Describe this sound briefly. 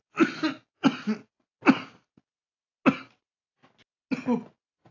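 A man coughing hard in a long fit of repeated coughs after a hit of smoke from a glass rig.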